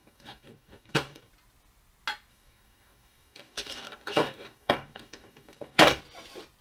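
Metal Pokémon card tin being pried open by hand: scattered sharp clicks and scrapes of the tin lid being worked loose, the loudest click about six seconds in.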